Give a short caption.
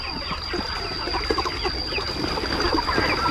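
A large flock of free-range chickens clucking and calling over one another.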